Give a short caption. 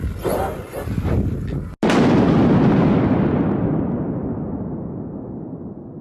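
A gas RC car's engine revving hard as it spins on gravel.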